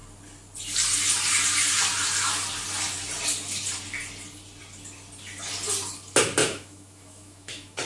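Water poured from a plastic jug into the stainless-steel mixing bowl of a Monsieur Cuisine Connect food processor, a splashing pour that lasts a few seconds and tails off. It is followed by a few sharp knocks of the bowl being handled, the loudest just before the end.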